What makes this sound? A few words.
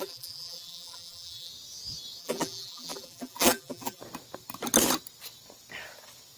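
crickets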